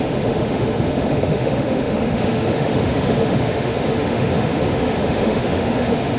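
Steady low rushing of flowing stream water, with no breaks or separate events.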